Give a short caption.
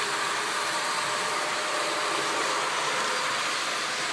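Märklin model train running on the layout.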